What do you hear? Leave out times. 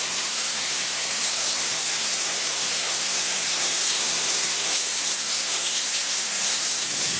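Heavy rain pouring down steadily.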